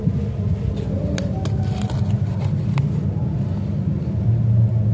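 A few light clicks and crinkles from the plastic wrapper of a Joker Chili Imli lollipop as it is picked up and handled, over a steady low hum.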